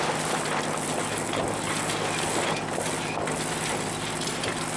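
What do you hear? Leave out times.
Sailboat under way: a steady rush of wind and water along the hull, with a low steady hum underneath and a few faint clicks.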